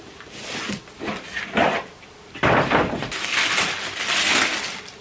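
A cardboard shoebox being opened by hand: light rustling as the ribbon comes off, a thump about two and a half seconds in as the lid comes off, then tissue paper rustling inside the box for a couple of seconds.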